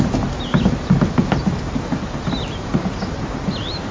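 Footsteps of several people walking away across a hard floor: irregular knocks, busiest in the first second and a half, then thinning out.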